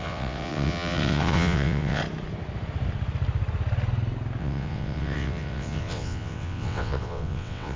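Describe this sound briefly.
A motorbike engine running close by.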